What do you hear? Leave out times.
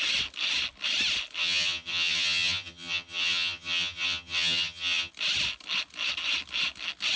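Cordless drill driving a 3/4-inch tap into a plastic barrel bung, cutting threads in the plastic.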